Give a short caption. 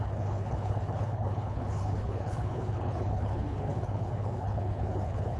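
Moving city bus heard from inside: a steady low engine drone over road noise.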